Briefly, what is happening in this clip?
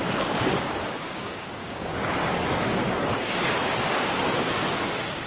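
Ocean surf washing in and out, with wind buffeting the microphone.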